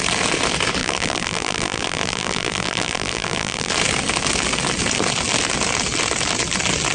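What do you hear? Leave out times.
Steady rain falling, a dense patter of drops ticking on a surface.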